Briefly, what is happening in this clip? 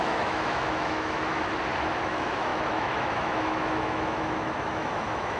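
Jet engine noise from heavy four-engine airliners.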